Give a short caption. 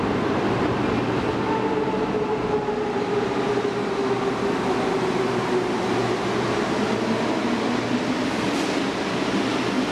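Santiago Metro Line 1 rubber-tyred metro train running through the station: a steady rumble with the whine of its electric traction equipment gliding down and up in pitch as the train moves.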